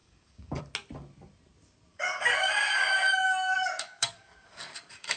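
A rooster crowing, one call lasting almost two seconds, beginning about two seconds in. A few sharp clicks and knocks come before and after it, most of them near the end.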